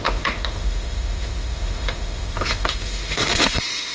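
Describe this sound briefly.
Hard resin figure parts clicking and tapping together as an arm is pressed and worked onto the torso, where a magnet in the shoulder socket is meant to snap it in place. Clicks come in small clusters.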